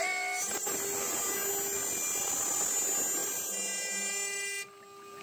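CNC router spindle with a water-cooled bit cutting carbon fiber: a steady whine, with a loud cutting noise that starts a moment in and stops suddenly just before the end.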